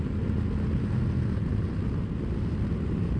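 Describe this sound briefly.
Yamaha Tracer 700's parallel-twin engine running under way as the motorcycle rides on after accelerating out of a bend, with wind rush over the helmet-camera microphone.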